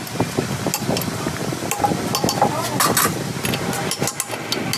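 Hammer tapping a steel punch against a truck differential carrier at its side-bearing adjuster: a dozen or so irregular, sharp metal taps and clinks, coming quicker in the second half.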